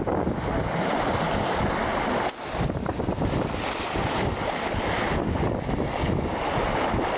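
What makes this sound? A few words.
wind and water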